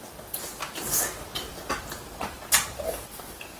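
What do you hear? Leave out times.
A man chewing a mouthful of braised eel with kimchi.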